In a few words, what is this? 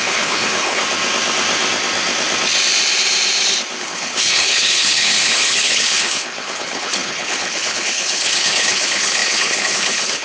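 belt grinder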